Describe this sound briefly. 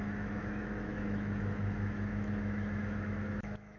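A steady low hum with a fainter overtone over a constant hiss.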